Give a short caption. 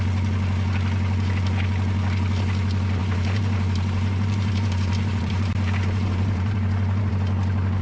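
Tractor's diesel engine running steadily while pulling a corn planter: an even, unchanging low drone.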